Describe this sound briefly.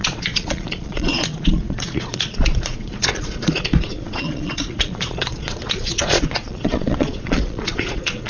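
Close-miked mukbang eating: biting and chewing crisp, deep-fried dal kachori and raw onion, with crunching and wet mouth sounds coming in irregular clicks and crackles.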